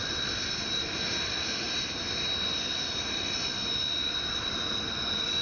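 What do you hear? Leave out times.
Kawasaki T-4 jet trainer's twin turbofan engines running at low power as it begins to taxi.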